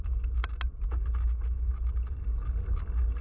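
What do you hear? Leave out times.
Steady low rumble of wind and road vibration on a handlebar-mounted camera while riding a bicycle along a paved street, with a few sharp clicks.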